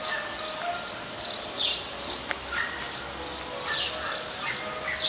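Small birds chirping over and over: short, high chirps falling in pitch, several a second.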